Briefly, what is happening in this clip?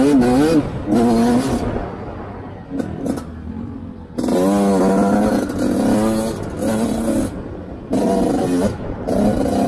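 Dirt bike engine heard from on board, revving up and down as the rider works the throttle over the track, with wind buffeting the microphone.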